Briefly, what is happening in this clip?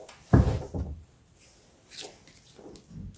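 An oracle card deck and its box being handled: a few soft knocks and rustles as the deck is picked up and taken out.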